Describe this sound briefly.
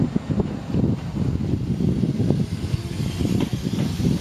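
Kintetsu 2013 series electric train pulling away from a station and running close past, with repeated knocks from its wheels on the rails.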